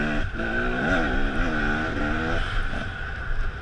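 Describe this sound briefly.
Enduro dirt bike's engine heard from onboard the motorcycle, revving up and down repeatedly as it accelerates and backs off over a rough trail, with wind and rattling over the engine.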